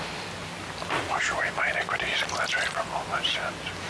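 A man whispering a quiet prayer, from about a second in until near the end. It is typical of the priest's inaudible prayers at the altar during the offertory and hand-washing.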